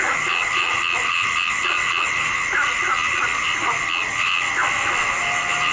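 Frogs calling in short, repeated croaks, about three a second, over a steady high drone. The whole is faint.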